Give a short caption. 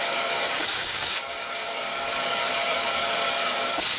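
MIG welding on steel box section.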